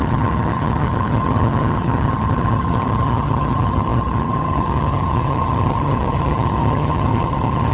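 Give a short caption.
Tour train running, heard from inside the passenger coach: a steady rumble and rush of noise with a steady high whine over it.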